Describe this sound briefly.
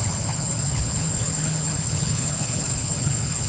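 Steady outdoor background: a continuous high-pitched insect drone over a low, even rumble.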